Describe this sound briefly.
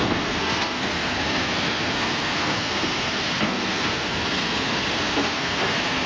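Automatic bag-filling and sealing line running: steady machinery noise with frequent sharp clacks and knocks from the moving mechanisms.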